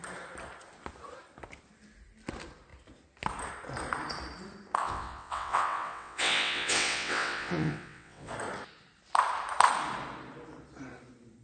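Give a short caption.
Table tennis rally: the ball clicking sharply off the table and the players' bats in quick back-and-forth hits, with short pauses between points.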